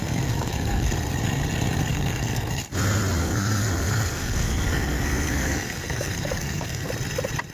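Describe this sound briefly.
Steady hum and whine of the small electric motors driving a homemade radio-controlled crane truck and an RC excavator. It breaks off briefly a few times.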